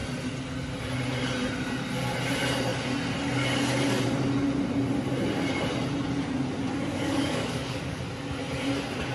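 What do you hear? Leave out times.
Container freight train wagons rolling past at close range: a steady, loud rumble of steel wheels on the rails, with faint whining tones coming and going above it.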